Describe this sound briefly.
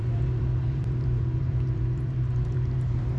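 A steady low mechanical hum, like an engine running, holding level with no change, with a few faint high chirps now and then.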